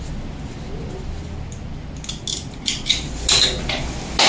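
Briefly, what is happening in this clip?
Spring-loaded thread snips clipping loose thread ends from a small silk piece.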